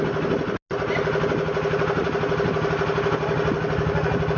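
Engine of a small wooden river boat running steadily under way, a constant drone with a fast, even pulse. The sound cuts out for a split second about a second in.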